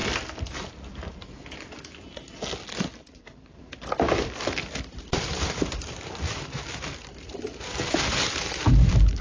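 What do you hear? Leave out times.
Thin plastic carrier bag crinkling and rustling as it is handled.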